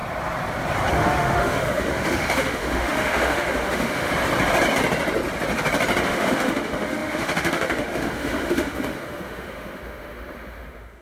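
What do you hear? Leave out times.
New Jersey Transit commuter train passing.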